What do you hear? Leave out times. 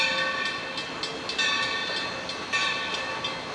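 Whistle of Mikado 2-8-2 steam locomotive 3025 sounding the grade-crossing signal: long, long, short, long.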